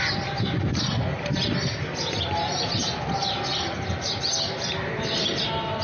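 Small birds chirping repeatedly in the open air, short high calls following one another throughout, with a few low thumps in the first two seconds.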